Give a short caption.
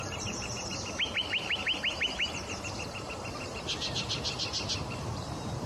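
Yellow-breasted chat singing.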